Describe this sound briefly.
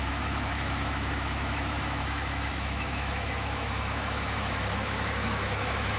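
A GM 3800 Series III V6 is cranked and started with its faulty MAP sensor unplugged.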